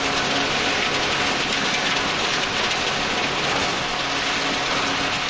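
Wet ready-mix concrete being discharged from the truck's chute and pushed and pulled with rakes: a steady, gritty, rain-like hiss. Under it the concrete truck's engine runs at a steady hum.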